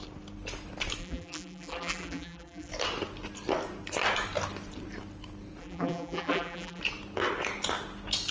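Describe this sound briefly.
Two people biting and chewing masala-fried chicken leg pieces, picked up close by clip-on microphones: a string of irregular short eating clicks and smacks, over a faint steady electrical hum.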